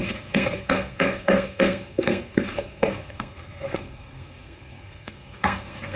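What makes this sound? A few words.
mixing bowl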